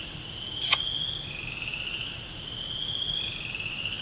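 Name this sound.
animal call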